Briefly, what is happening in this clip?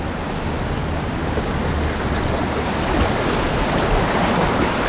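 Creek whitewater rushing steadily around a kayak running rapids.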